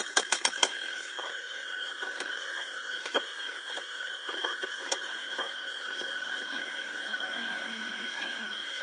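A steady high-pitched hum, with light clicks and taps over it: a quick run of several about half a second in, then a few single ones spread out.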